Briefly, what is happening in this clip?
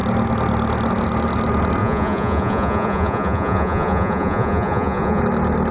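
A river ferry launch's engine running steadily, a low, even drone with water and wind noise over it.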